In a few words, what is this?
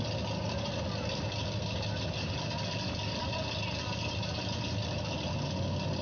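car engine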